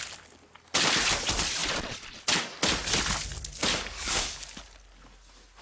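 A squad of soldiers firing rifles together in dense, overlapping volleys of gunshots. There is a short lull about half a second in, and the firing stops about three-quarters of the way through, leaving a fading tail.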